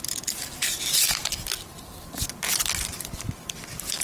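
Paper backing peeling off putty sealant tape as the tape is wrapped and pressed around a water inlet flange: irregular crackling and tearing with small clicks.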